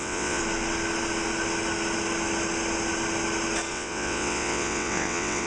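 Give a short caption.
Steady machine hum with a constant mid-pitched tone from fractional skin-resurfacing laser equipment running during treatment.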